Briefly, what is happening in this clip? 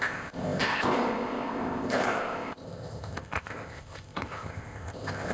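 Skateboard wheels rolling on concrete, with repeated sharp pops and clacks of the board as tricks are popped and landed.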